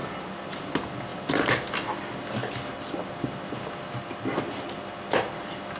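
Small clicks and knocks of an RC crawler's wheel and tire being handled and pushed onto the axle hub by hand: a pair of soft knocks about one and a half seconds in, faint ticks, and one sharp click near the end, the loudest.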